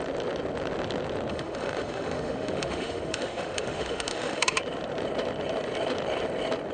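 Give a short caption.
Bicycle ridden on an asphalt path: a steady rumble of tyres and wind.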